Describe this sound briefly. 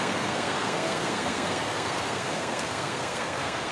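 River rapids rushing.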